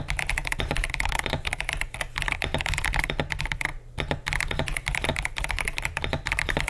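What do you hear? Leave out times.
Continuous typing on an FL·ESPORTS CMK75 mechanical keyboard with FL.CMMK Glacier Pink switches, a polycarbonate plate, gasket mount and PBT double-shot FSA-profile keycaps.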